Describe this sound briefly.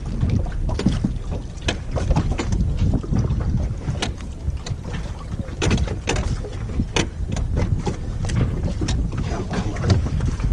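Wind buffeting the microphone and water slapping against a small inflatable dinghy, with many irregular sharp knocks and slaps; no engine is running.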